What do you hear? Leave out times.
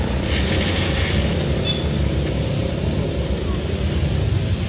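A motor vehicle engine running steadily with a low rumble.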